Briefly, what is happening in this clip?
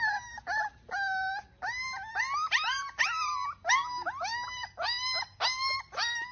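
Young puppies crying.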